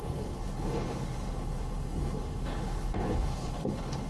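Sewer inspection camera rig with its push cable being drawn back: a steady low hum, then two sharp knocks near the end, about three-quarters of a second apart.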